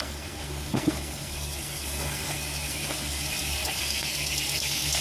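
A small engine running steadily at idle, a low hum, with two sharp knocks close together about half a second in. A high buzzing grows louder near the end.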